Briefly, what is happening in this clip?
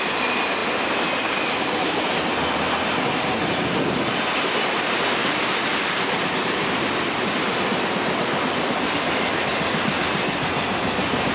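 Freight train of enclosed autorack cars rolling past, steel wheels running on the rails with a loud, steady rumble and clatter.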